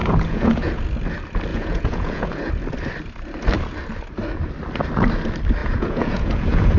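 Nukeproof Scout hardtail mountain bike rolling over a rocky trail: a steady tyre rumble with scattered sharp knocks and rattles as the wheels hit rocks.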